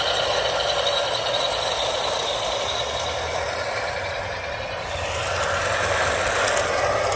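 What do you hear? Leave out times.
1/12-scale diecast crawler tractor model converted to electric RC, driving on concrete: its small electric drive motors and gearboxes run steadily while the tracks clatter.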